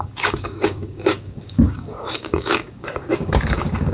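A person chewing a mouthful of beef and broccoli, with irregular crunches about two a second.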